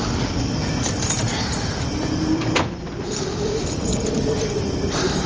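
A vehicle engine running steadily with road noise, and a sharp click about two and a half seconds in.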